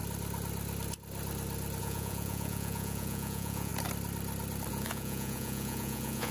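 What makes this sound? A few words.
car engine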